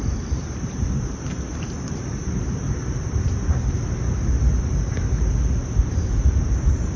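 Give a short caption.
Outdoor pond ambience: a fluctuating low rumble of wind on the microphone, with a steady high-pitched drone of insects.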